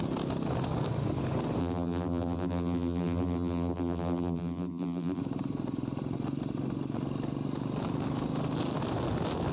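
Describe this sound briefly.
Motorcycle engine running while the bike is ridden along a road. Its note rises and falls several times over a steady rush of road and wind noise.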